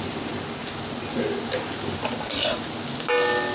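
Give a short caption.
Potato strips frying in a steel kadai with a low, steady sizzle.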